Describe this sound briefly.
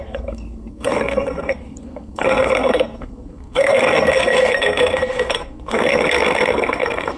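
Clear-ice diamond worked against the rim of a double-walled glass tumbler: ice on glass sounding out in a few short strokes.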